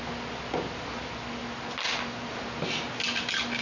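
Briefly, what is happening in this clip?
Spring-steel miter clamps being sprung open with a clamp spreader, popped off a wooden frame's corners and set down on the workbench. Scattered sharp metallic clicks and clinks.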